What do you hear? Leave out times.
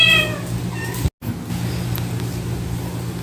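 Tabby cat meowing in a series of short calls.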